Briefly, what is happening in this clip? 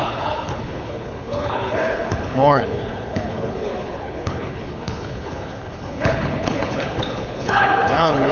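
Basketball bouncing on a gym floor as it is dribbled up court.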